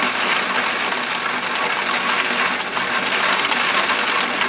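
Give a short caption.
Torrential rain pouring down.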